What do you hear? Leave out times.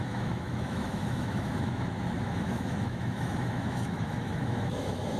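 Steady road and engine drone inside a moving vehicle's cabin.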